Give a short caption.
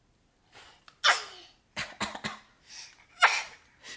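A string of short coughs in several bouts: a nine-month-old baby's imitation coughs, copying a parent's cough.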